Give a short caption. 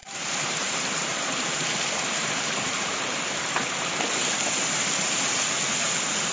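Food frying in oil in a metal wok over a wood fire, stirred with a long-handled spoon that clicks sharply against the pan in two bursts, over the steady rush of a stream.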